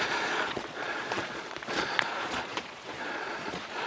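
Footsteps of a hiker walking on a trail carpeted with spruce needles, with a few light taps among the steps.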